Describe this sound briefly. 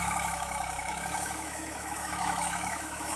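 Sonalika tractor's diesel engine running hard under load as the tractor struggles in deep mud with its rear wheels spinning.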